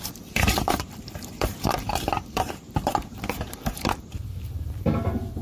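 A thick sesame-chili sauce being mixed in a metal bowl: a run of quick clicks and scrapes against the metal, stopping about four seconds in.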